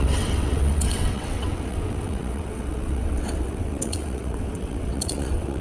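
Computer mouse buttons clicking quietly: one click about a second in, then pairs of clicks around four seconds and just after five seconds, over a faint low hum.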